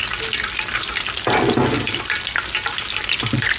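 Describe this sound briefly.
Hot oil in a cast iron skillet sizzling and crackling with many small pops as battered corn dogs deep-fry.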